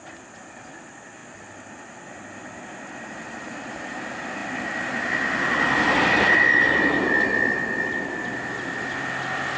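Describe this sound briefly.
Heavy road vehicles passing close by, heard as two swells of engine and tyre noise. The first swell carries a high steady whine that dips slightly in pitch as the vehicle goes past.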